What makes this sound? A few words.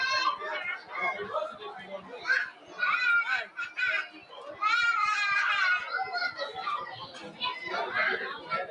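children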